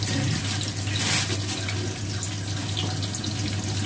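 Steady hiss like running water over a low steady hum, with a brief louder rush about a second in.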